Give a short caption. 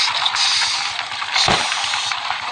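Beetles being dropped one at a time onto a banana leaf, each landing as a sharp tap, about six in all, over a steady high hiss.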